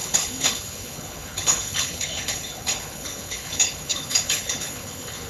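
Metal spatulas clacking and scraping on a teppanyaki hot plate in quick, irregular strikes, with food sizzling on the griddle.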